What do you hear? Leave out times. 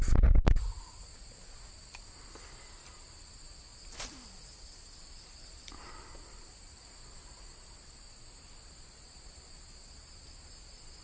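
Outdoor rural ambience: insects droning steadily on several high pitches.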